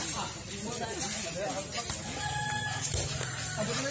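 A rooster crowing once, a held call of about half a second, followed right after by a single sharp slap of a hand striking a volleyball, the loudest sound here. Low voices of players and onlookers run underneath.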